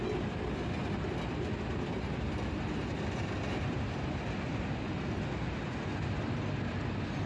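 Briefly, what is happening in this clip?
Torpedo ladle cars of a molten-iron train rolling past on rails: a steady rumble of steel wheels on track.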